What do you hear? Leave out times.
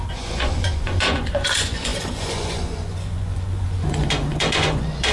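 Scattered sharp clicks of a caulking gun being squeezed and handled.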